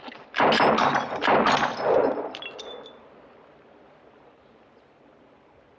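A quick run of revolver shots and glass bottles shattering, starting about half a second in and lasting about two seconds, followed by brief high glassy tinkling.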